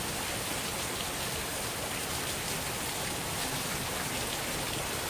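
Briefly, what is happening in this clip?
Heavy rain falling steadily in a thunderstorm, pattering on surfaces close to the microphone.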